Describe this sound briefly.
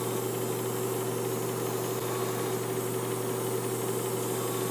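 Airbrush hissing steadily as it sprays model paint, over the constant hum of its small air compressor. The paint, used unthinned, is flowing smoothly without spitting.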